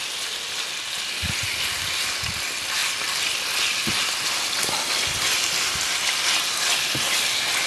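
Pieces of chicken breast sizzling in hot oil in a frying pan as they are sealed, with a steady hiss that grows slightly louder. A spatula stirring them knocks softly against the pan a few times.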